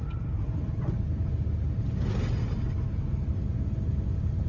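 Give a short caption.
Cessna T206's turbocharged six-cylinder engine and propeller running at low landing power, heard from inside the cockpit.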